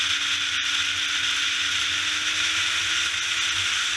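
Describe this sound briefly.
Wind rushing over the microphone of a Suzuki GSX-R sportbike ridden at road speed, with the bike's inline-four engine running steadily underneath.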